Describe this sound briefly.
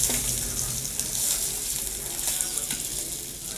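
Rava-coated catla fish pieces sizzling in oil on a hot black iron tawa, with a few scrapes and taps of a steel slotted spatula as the fried pieces are lifted off.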